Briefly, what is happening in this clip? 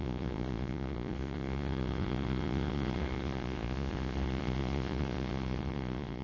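Hero Xpulse 200 4V motorcycle's single-cylinder engine running steadily while riding.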